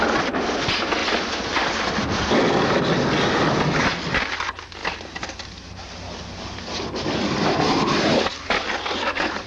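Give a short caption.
Skateboards rolling on concrete, with scattered clacks and knocks of boards hitting the ground, all in a loud, rough noise.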